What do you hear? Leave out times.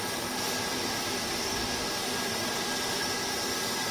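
Stationary LMS Black Five 4-6-0 steam locomotive 'Eric Treacy' letting off steam in a loud, steady hiss.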